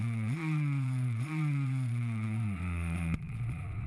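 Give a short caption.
Dirt bike engine ticking over, revved up sharply and dropping back again several times.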